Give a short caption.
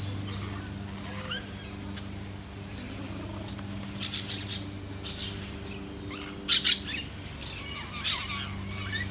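Mixed aviary birds chirping and squawking, with a pair of harsh screeches.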